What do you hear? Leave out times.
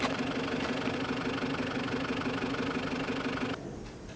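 A steady mechanical hum, like a motor or engine running, holding one pitch.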